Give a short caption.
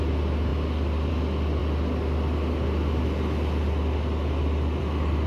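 Steady low hum of diesel engines running at idle on the standing trains, with no pulses or sudden sounds.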